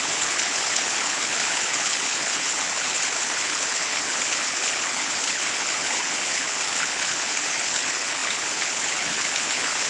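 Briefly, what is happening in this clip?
Heavy rain falling steadily onto dense leafy vegetation: an even, continuous hiss of drops.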